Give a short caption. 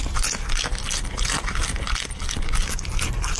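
A dog chewing and crunching through a red prawn, shell and all, close to a microphone: a continuous run of quick, crisp crunches.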